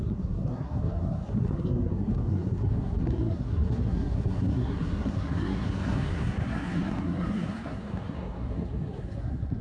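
Wind buffeting the microphone, a heavy, fluttering rumble throughout, with a steady pitched drone from outside traffic for a few seconds past the middle.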